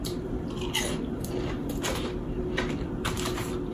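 A person chewing food with the mouth close to the microphone, with faint, irregular wet clicks of the mouth.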